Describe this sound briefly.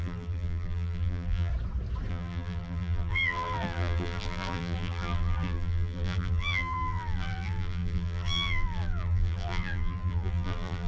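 Stray kittens meowing: about six short, high, thin cries, each falling in pitch, mostly in the first two-thirds. A steady low rumble runs underneath.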